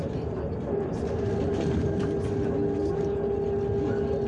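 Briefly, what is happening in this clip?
Interior sound of a MAZ-105 articulated city bus under way: engine and drivetrain running.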